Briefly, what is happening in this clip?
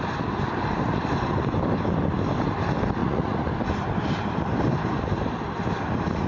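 Tracked farm tractor driving past under load, its engine running with a steady hum.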